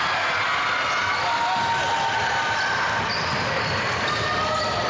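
Basketball being dribbled on a gymnasium's hardwood court during a game, over a steady din of court and spectator noise.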